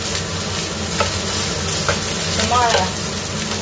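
Fried rice being stir-fried in a nonstick pan: a spatula scraping and turning the rice, with a light sizzle and a few short scrapes, over a steady low hum.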